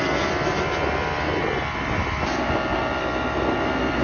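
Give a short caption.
Dirt bike engine held at steady revs.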